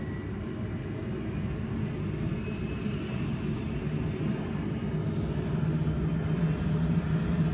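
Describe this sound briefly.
Helicopter engine and rotor running on the ground before takeoff, heard from inside the cabin: a steady low drone that grows gradually louder as the rotor spins up.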